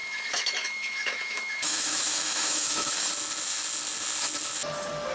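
An electric arc welder running for about three seconds, starting and cutting off suddenly, a steady hiss as a weld bead fixes the steel shaft key to the pulley's steel discs. A few light metallic clicks come before it.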